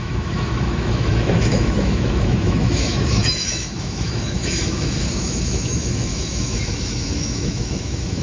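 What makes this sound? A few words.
freight train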